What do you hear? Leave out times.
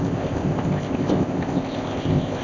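Small snowmelt creek running, a steady rush of flowing water.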